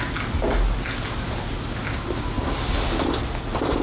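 Light handling noises as a plastic straw and a wooden ruler are moved on a glass tabletop: a few soft knocks and scrapes over a low steady room rumble.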